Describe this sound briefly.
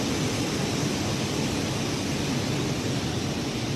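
Light propeller aircraft's engine and airflow heard from inside the cockpit in flight: a steady rushing noise over a low engine drone.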